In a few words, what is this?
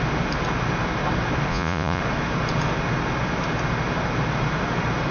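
ticking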